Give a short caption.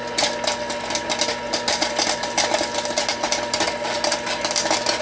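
Nostalgia Coca-Cola kettle popcorn maker running: the stirring-arm motor hums steadily while the oil heats in the kettle.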